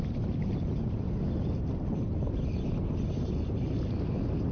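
Steady low rumbling of wind buffeting the microphone.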